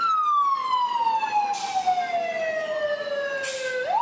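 Emergency vehicle siren on a slow wail: the pitch falls steadily for about four seconds, then rises sharply again near the end. Two short hisses come through it, about two and four seconds in.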